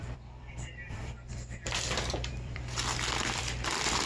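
Crinkly plastic packaging being handled and pulled out of a bag. It starts about halfway through and grows busier toward the end, over a low steady hum.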